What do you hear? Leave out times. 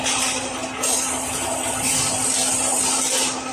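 Chain log elevator of a veneer peeling machine running, its electric motor humming steadily and the chains rattling as it carries a log up, with a couple of knocks.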